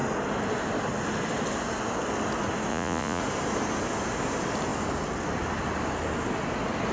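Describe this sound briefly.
Airbus A220-300's Pratt & Whitney PW1500G geared turbofan engines running steadily at taxi power as the airliner rolls slowly along the runway, heard as an even, unchanging noise.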